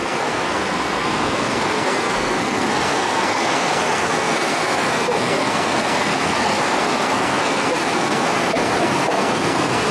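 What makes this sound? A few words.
ocean waves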